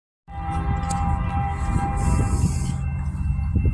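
Distant CSX freight locomotive's air horn sounding a steady chord, held from about half a second in and fading after about three seconds, over a low rumble.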